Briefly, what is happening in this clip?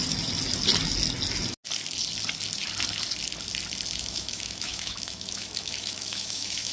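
Running water throughout. In the last part, water from a garden hose splashes onto a soaked blanket being trodden underfoot on a concrete slab.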